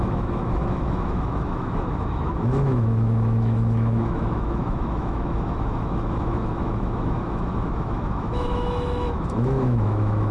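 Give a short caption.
Road and wind noise at highway speed, heard from inside a car through a dashcam.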